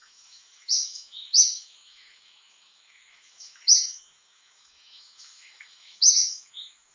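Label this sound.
bird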